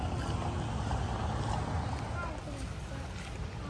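Outdoor ambience of walking through a garden: a steady low rumble of wind on the microphone, with a few faint short chirps and faint voices in the background.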